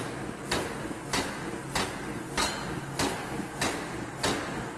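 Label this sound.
forging hammer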